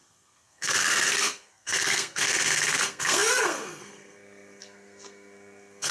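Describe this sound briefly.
An impact wrench hammers in short rattling bursts on a nut of a motorcycle engine being stripped. The fourth burst ends in a falling whine as the tool winds down.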